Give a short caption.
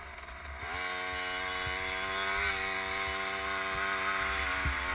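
KTM 50 SX minicross bike's small two-stroke single-cylinder engine, heard from on board, revving up and dropping back again and again as the rider works the throttle around the dirt track. A low wind rumble on the microphone and scattered knocks from the rough ground sit under it.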